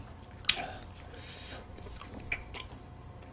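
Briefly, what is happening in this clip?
Close-miked eating of frozen melon ice cream bars: biting and chewing, with a handful of sharp clicks and smacks scattered through.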